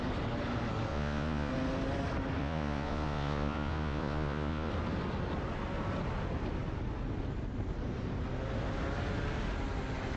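Rotax 125 single-cylinder two-stroke kart engine at racing throttle, its note rising as the kart accelerates out of a corner and down the straight, then dropping as the driver lifts and brakes for the next corner.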